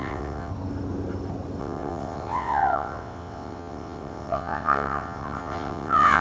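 Dogs yelping in play: three short high calls that fall in pitch, about two and a half, four and a half and six seconds in, the last a wavering squeal.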